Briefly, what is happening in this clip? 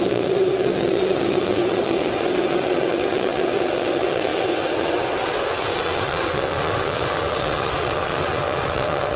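Boeing 787-8's GE GEnx jet engines running at takeoff power as the airliner rolls down the runway.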